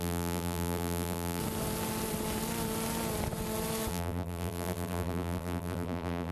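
DJI Phantom 2 quadcopter's electric motors and propellers humming steadily, heard through the GoPro slung beneath it, with wind buffeting the microphone. About three and a half seconds in, as the drone descends, the hum changes pitch and fades, and a rough wind rumble takes over.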